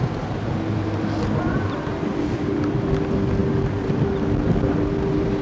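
Wind rushing over the microphone of a Slingshot reverse-bungee ride capsule in motion. From about half a second in, a steady low two-note hum runs under it.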